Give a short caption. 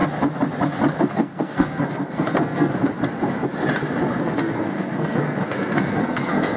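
A goods train's four-wheeled wagons rolling past close by, their wheels clattering rhythmically over the rail joints.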